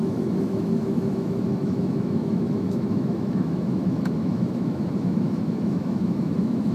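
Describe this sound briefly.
Steady cabin noise inside a jet airliner descending to land: an even low rush of engines and airflow.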